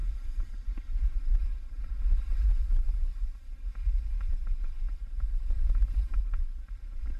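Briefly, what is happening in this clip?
Wind buffeting a GoPro action camera's microphone while it rides down a ski slope: a low rumble that swells and dips throughout.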